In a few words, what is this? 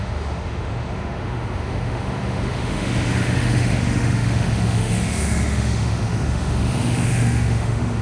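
traffic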